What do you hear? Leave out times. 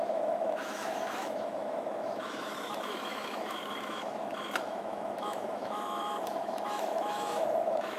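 Electric motors and gearboxes of an RC toy excavator whining as it swings its boom and drives on its tracks, the whine starting, stopping and changing pitch with each movement, with occasional clicks.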